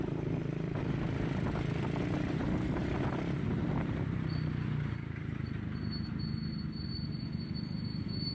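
Motorcycle engine running steadily while riding, with road traffic around. A faint high steady whine joins about halfway through.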